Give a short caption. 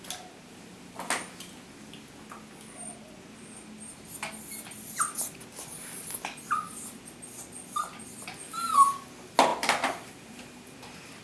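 Papillon puppy whimpering in several short, high, falling squeaks while it is held and handled, with a few sharp knocks and rubbing sounds from the handling.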